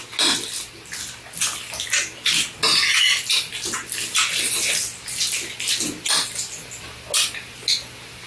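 Metal spoon and chopsticks clinking and scraping against ceramic bowls while eating, with a few sharp clinks spread through.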